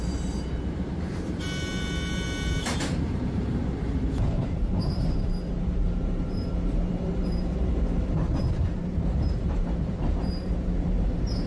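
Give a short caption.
Pittsburgh light-rail train heard from inside the car.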